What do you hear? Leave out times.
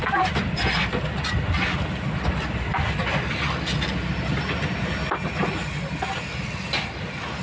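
Kobelco hydraulic excavator's diesel engine running, a steady low rumble, with scattered sharp clanks and knocks.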